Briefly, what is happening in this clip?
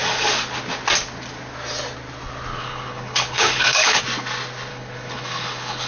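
Scattered light clicks and rattles of a rear brake cable being worked out of a downhill e-bike frame's internal routing.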